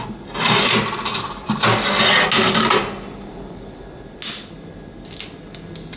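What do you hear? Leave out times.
Metal tray clattering as it slides into a small toaster oven.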